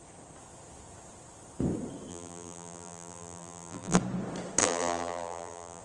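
A dull thump, then about two seconds later two sharp cracks close together as a cricket ball pitches on the hard indoor surface and meets the bat, the second crack ringing on in the echoing hall.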